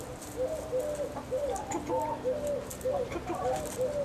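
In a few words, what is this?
chicken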